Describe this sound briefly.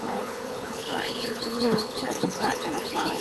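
Honeybees buzzing steadily around an opened hive, with single bees flying close past the microphone in short rising and falling buzzes.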